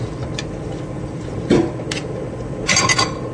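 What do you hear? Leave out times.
Wooden spatulas stirring vegetables in a metal wok, scraping and knocking against the pan.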